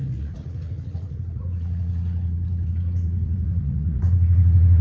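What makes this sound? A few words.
rumble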